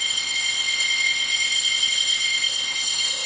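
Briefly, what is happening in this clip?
The French level crossing's two electric warning bells ringing continuously, high and shrill.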